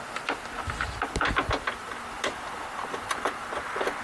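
A few faint, scattered clicks and light taps, several in quick succession about one and a half seconds in, with a soft thump just before them.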